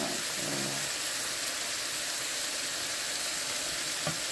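Small dried fish (nsensa) frying in oil in a pan, giving a steady sizzle, stirred with a wooden spoon. A short knock comes about four seconds in.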